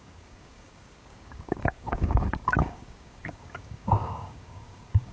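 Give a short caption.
Underwater recording of a freediver's spearfishing gear.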